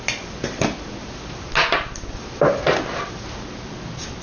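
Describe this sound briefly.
Metal kitchenware clinking and knocking as it is handled on a countertop: a metal coffee tin set down and its lid taken off. It comes as a string of separate sharp clicks and clanks.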